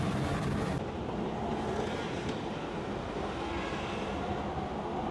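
Auto-rickshaw (tuk-tuk) ride heard from inside the cab: steady engine and road noise. About a second in, the sound turns suddenly quieter and duller, leaving mostly a low rumble.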